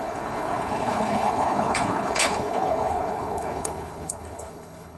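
Small metallic clicks and clinks as shift solenoids are slid out of the valve body of a VW 01P automatic transmission by hand. Two sharp clicks come about two seconds in, the second the loudest, with a few lighter ticks near the end, over a rushing noise that swells and then fades.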